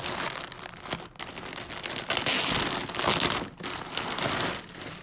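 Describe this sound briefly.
Clear plastic garment bags crinkling and rustling as hands open them and pull clothing out.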